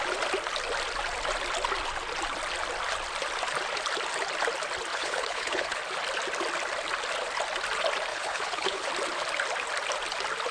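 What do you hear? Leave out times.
Small, shallow rocky stream flowing over and between boulders: a steady, even rush of running water.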